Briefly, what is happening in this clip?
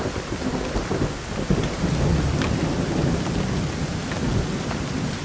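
Thunderstorm: steady rain with rolling thunder.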